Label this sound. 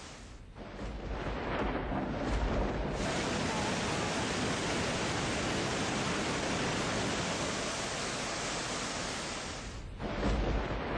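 floodwater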